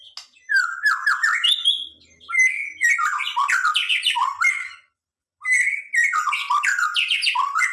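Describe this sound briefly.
White-rumped shama (murai batu) singing loud, varied phrases of whistles and chattering notes, broken by short pauses.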